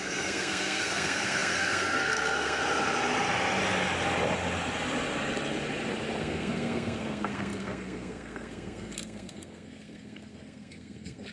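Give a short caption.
Mercedes-Benz Sprinter 4x4 van driving past on a snow-covered track.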